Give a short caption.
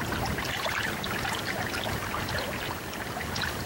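Lake water lapping and sloshing while a lemming swims across, with small splashes.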